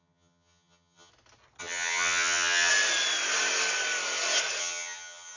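Kobalt electric miter saw switched on about two seconds in, its motor whining up to speed as the blade cuts through a wooden board. Near the end the trigger is let go and the whine falls in pitch as the blade winds down; a few light taps of handling come before the start.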